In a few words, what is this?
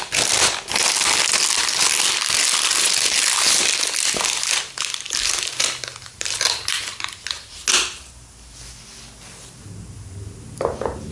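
plastic bag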